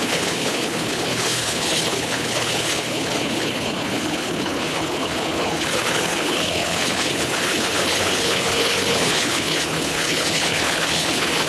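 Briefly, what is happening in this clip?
Vintage racing sidecar outfit's Yamaha XS650 parallel-twin engine running hard at speed under heavy wind rush on the microphone. The engine note rises and falls through the lap.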